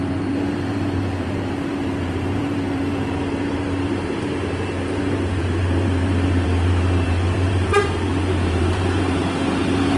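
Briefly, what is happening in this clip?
Hino 500 truck's diesel engine running under load as the heavy truck takes a steep hairpin and climbs.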